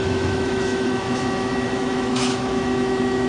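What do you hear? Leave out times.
Femco Durga 25-E CNC lathe running with its chuck spinning.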